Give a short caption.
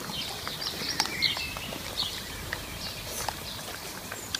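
Labrador puppies gnawing and chewing raw whole quails, faint irregular crunching and clicking of small bones.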